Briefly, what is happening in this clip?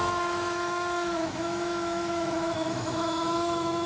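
Makita 18V cordless drill running at steady speed with a high, even whine while a masonry bit bores into brick.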